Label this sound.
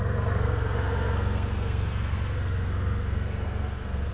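vehicle engine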